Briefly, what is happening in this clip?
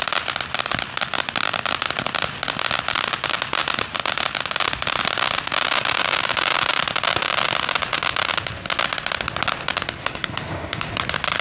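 Ground fountain firework spraying sparks: a dense hiss packed with rapid crackles.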